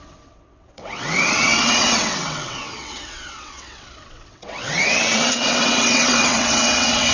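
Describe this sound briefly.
Small corded electric hand blower switched on and off repeatedly. Its motor whine rises as it spins up and falls as it winds down, first in several short bursts.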